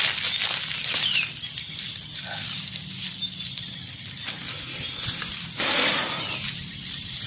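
Steady, high-pitched drone of an insect chorus, with a single click about a second in and a brief rustle of a grass clump being handled around six seconds in.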